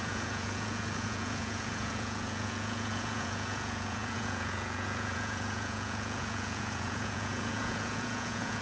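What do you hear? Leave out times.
Off-road vehicle's engine running at a steady, even speed: a constant low hum that holds one pitch throughout.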